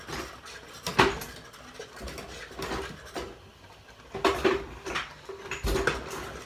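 Kitchen clatter: irregular clinks and knocks of utensils against pots and cookware, about nine in all, some with a short metallic ring.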